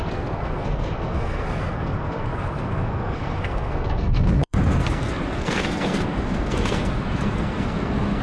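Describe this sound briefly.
Street ambience of road traffic on a wide city road.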